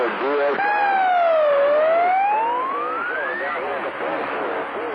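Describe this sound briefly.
CB radio receiving distant skip on channel 28. Static hiss gives way to broken, hard-to-follow voices.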